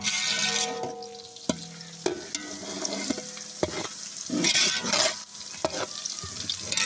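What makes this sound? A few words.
frying onions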